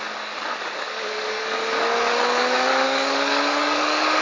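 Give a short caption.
Sport motorcycle engine on a racetrack with strong wind rush over the microphone.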